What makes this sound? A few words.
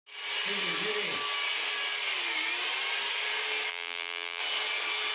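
power drill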